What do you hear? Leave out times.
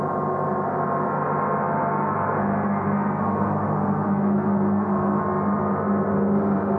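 Three hanging gongs, a large central gong and two smaller ones, played continuously with mallets, making a dense wash of overlapping ringing tones. The sound swells slowly louder.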